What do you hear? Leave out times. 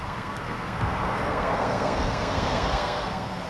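A vehicle passing by.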